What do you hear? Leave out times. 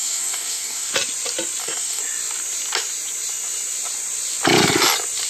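Chainsaw being pull-started.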